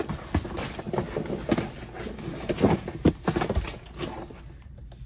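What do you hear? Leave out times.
Die-cutting machine plates and plastic packaging being handled.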